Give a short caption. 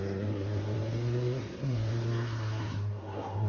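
A 1400 hp MAN race truck's turbodiesel engine running hard under load, with a high turbo whistle sweeping up and down above the engine note.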